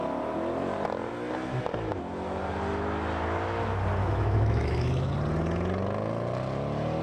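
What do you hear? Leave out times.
Performance cars accelerating hard away one after another. First a BMW M5 saloon's engine note falls away as it drives off.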